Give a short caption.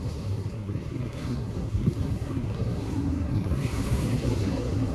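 Double-stack intermodal freight train of container-laden well cars rolling past.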